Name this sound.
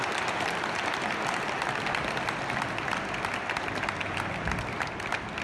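audience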